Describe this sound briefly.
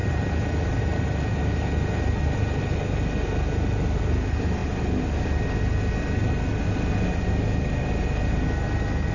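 Helicopter cabin noise during descent: a steady deep rotor and engine drone with a thin, steady high whine over it, heard from inside the cabin.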